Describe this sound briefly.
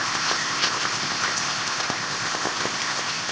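Steady rain pattering, an even hiss scattered with many small drop ticks.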